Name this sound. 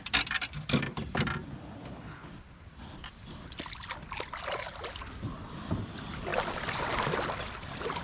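kayak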